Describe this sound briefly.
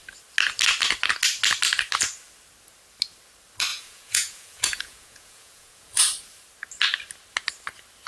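Pressed eyeshadow being broken and crumbled by hand: bursts of crackling and crunching, with single sharp clicks in between.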